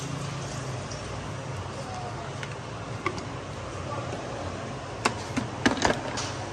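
Roadside street-stall ambience: a steady low hum with traffic noise and background voices. Near the end come a few sharp knocks as the plastic blender jar is handled on the stone counter.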